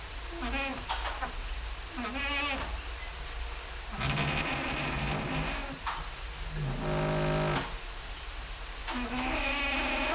no cricket at that day ... rain and drops outside, exercising creaking with wooden doors inside